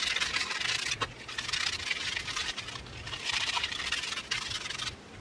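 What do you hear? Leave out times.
Scrubbing and scraping surface rust off the steel outer sleeve of a DeWALT 20V reciprocating saw's motor, in uneven rasping strokes.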